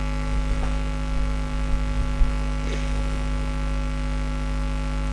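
Steady electrical mains hum, a low buzz with several fixed tones, with a few faint short knocks between about a half and two and a half seconds in.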